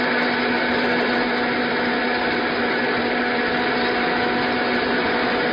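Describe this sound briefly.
Single-unit wheat flour milling machine running steadily: a constant loud mechanical whir with a steady hum through it.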